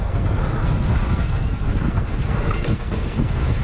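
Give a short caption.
Wind buffeting the camera microphone and knobby tyres rumbling over a dirt trail as a mountain bike is ridden.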